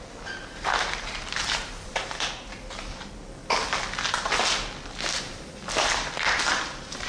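Footsteps crunching over rubble and loose debris, an uneven step every half-second to second.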